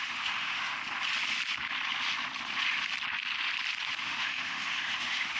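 Water rushing and spraying along the hull of a kite-pulled kayak sailing fast: a steady hiss that surges and eases.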